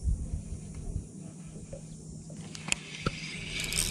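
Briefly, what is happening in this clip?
Spinning reel being worked on a rod: a few light clicks and a soft, hissy whirring as line is retrieved, over a steady low hum.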